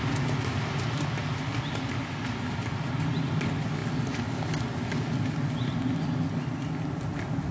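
Ridden horse's hoofbeats on a sand arena, heard as irregular faint clicks, several a second, over a steady low rumble.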